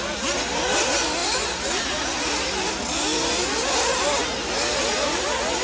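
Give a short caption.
Several radio-controlled off-road racing buggies running around a dirt track, their motors whining and repeatedly rising and falling in pitch with overlapping tones as they accelerate and back off.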